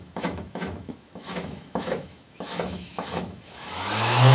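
A thin wooden stick scraped by hand along the mitre corner of a pine frame in about seven short strokes. Near the end an electric orbital sander starts up, its motor rising in pitch and growing louder.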